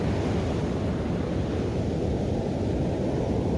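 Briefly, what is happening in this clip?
Ocean surf on a beach.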